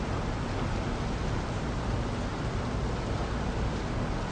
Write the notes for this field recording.
The rain was falling heavily in Bangkok on World Listening Day 2010. It slowed and then stopped. WLD